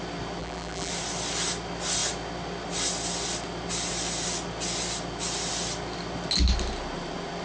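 Aerosol can of Loctite spray adhesive being sprayed in about six short hissing bursts, followed by a single thump near the end.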